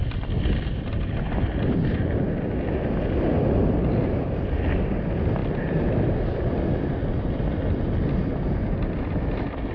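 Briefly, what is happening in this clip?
Wind buffeting the microphone of a mountain bike descending a gravel fire road at over 20 mph, a loud steady low rumble, with the tyres rolling and crunching over the gravel.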